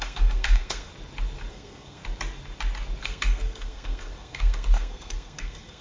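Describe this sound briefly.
Computer keyboard typing.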